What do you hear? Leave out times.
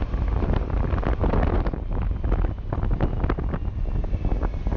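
Heavy wind buffeting on the microphone of a moving motor scooter, over a steady low road and engine rumble.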